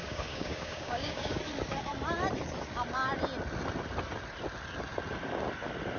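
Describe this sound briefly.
Road noise while riding along a road: wind rushing over the microphone and traffic.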